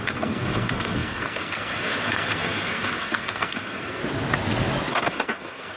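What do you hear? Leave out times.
Small metal clicks and clinks of an adjustable wrench, nut and washers being worked onto a threaded rod, the table-height adjusting screw of a homemade drum sander.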